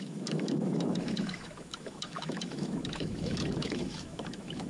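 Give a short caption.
Water lapping and sloshing against a plastic kayak hull in a light chop, swelling and easing, with wind on the microphone and many small scattered clicks.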